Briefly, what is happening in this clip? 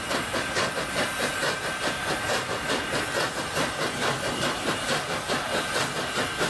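CNJ 113, a 0-6-0 steam locomotive, running with a steady hiss of steam and a fast, even beat.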